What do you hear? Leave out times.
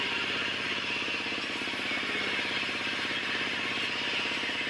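Vertical band saw running steadily while a timber beam is fed through its blade, an even, continuous sawing noise.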